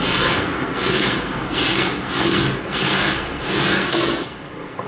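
A screw tip set in a wooden block scratching along a fibreboard panel to score a line parallel to its edge, in repeated scraping strokes a little under two a second. A sharp click just after four seconds is the loudest sound, and it is quieter after that.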